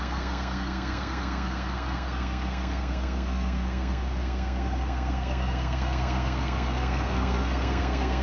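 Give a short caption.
Sewer-flushing jetter truck's engine running steadily while it powers the jetting pump, a deep drone with a faint regular pulse.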